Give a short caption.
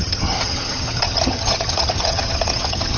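Insects buzzing steadily in a high pitch.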